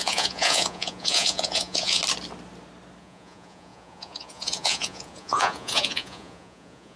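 A Panini Chronicles Football card pack's wrapper crinkling and tearing as it is opened by hand, in quick crackly rustles. A few more crinkles and rustles follow about four and a half seconds in as the cards are handled.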